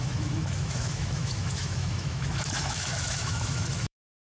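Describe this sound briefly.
Muddy water sloshing and splashing as a young monkey plays in a shallow flooded puddle, over a steady rush of water.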